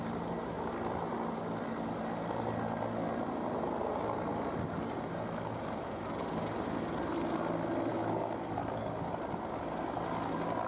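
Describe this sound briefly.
Helicopter flying overhead with a steady drone from its rotor and engine.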